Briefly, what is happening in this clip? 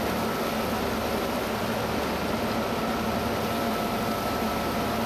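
A sightseeing boat's engine running steadily under way, heard from the stern as an even drone with a constant hum, over the churn of its propeller wash.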